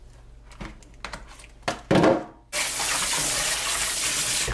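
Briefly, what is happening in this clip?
Kitchen tap water running into a stainless steel sink over raw chicken pieces in a plastic colander, in two long runs, with the clatter of the chicken and colander being handled between them.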